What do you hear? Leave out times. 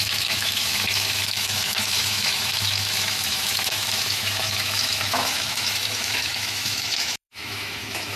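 Chopped flat beans and potatoes frying in hot oil in a kadhai.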